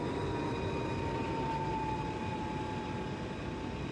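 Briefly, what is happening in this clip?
An Alstom Citadis low-floor tram passing close by and rolling away: a steady rail rumble that slowly fades, with a whine that falls in pitch.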